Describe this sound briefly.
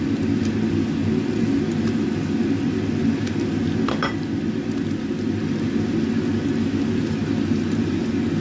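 Shrimp frying in spice paste in a wok, with light sizzling over a loud, steady low whir.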